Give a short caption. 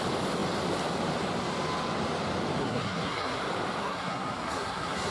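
Sea waves washing steadily, with wind buffeting the microphone.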